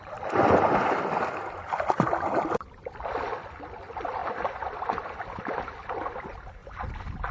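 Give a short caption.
Water splashing and sloshing as people wade and swim through shallow muddy water. It comes in uneven surges.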